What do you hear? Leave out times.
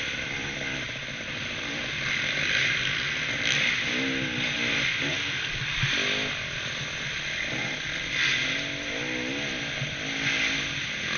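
Motocross bike engine revving up and dropping off over and over as it is ridden hard around a dirt track, with a few sharp knocks along the way.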